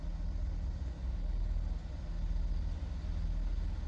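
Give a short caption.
Diesel multiple unit's underfloor engines idling at the platform.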